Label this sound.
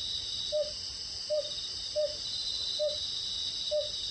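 toad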